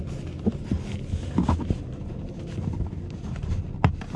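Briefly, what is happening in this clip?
Hard plastic under-dash trim panel of a Mercedes-Benz SLK being handled in the footwell: many irregular clicks, knocks and scrapes. Underneath is a constant low rumble and rustle of clothing and hands rubbing close to the microphone.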